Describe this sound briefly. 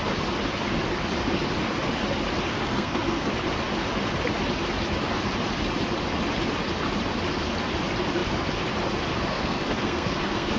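Stream water rushing steadily.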